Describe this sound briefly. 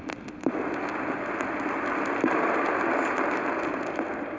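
Vinyl record surface noise.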